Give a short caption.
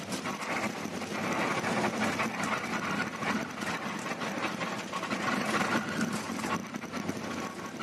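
Inside a moving bus's cabin: the engine and road noise run steadily, with frequent knocks and rattles as the bus drives over a narrow, rough, potholed road.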